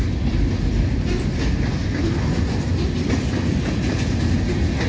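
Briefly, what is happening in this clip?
Freight cars rolling past at speed: a steady rumble of steel wheels on the rails with clickety-clack as covered hoppers, a boxcar and tank cars go by.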